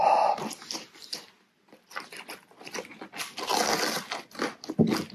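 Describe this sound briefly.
Close-up eating sounds of a person eating very hot noodle soup.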